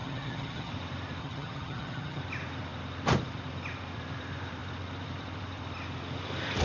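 A car door shuts with a single sharp thud about three seconds in, over a faint steady low hum.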